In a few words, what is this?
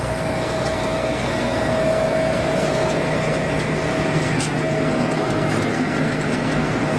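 nut harvester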